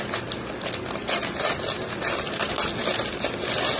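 Packaging crinkling irregularly as it is handled and opened, with scattered short crackles.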